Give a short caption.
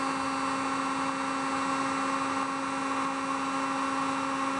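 Heat gun running steadily, a hum with a rush of air, as it blows hot air onto a solder-seal heat-shrink sleeve to shrink it and melt the solder into a wire splice.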